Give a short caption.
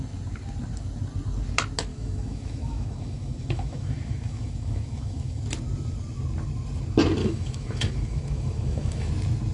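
Chopped onions frying in a pan over an open wood fire, with a steady low rumble and a handful of sharp clinks as a metal spoon stirs them.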